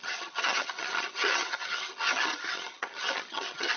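Hand plane shaving a wooden plank in several short passes in a row, the blade scraping along the wood, trimming a little off the end of a repair plank to fit.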